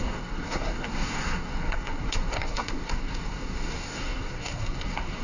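Scattered light metallic clicks and clinks of a motorcycle footpeg and its return spring being handled and fitted, over a steady low background rumble.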